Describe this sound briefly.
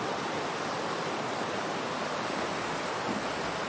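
Goshen Prong, a rocky mountain stream, rushing over rapids and small cascades.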